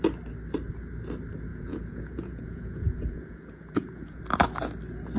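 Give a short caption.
Chunks of packed cornstarch being crushed by fingers.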